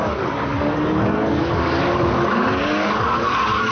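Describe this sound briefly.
V8-swapped BMW E36 M3 engine revving hard under drift, its pitch rising and dropping again and again, with tyres squealing as the car slides.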